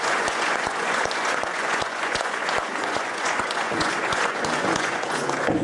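Theatre audience applauding: dense clapping that gradually thins and dies away near the end.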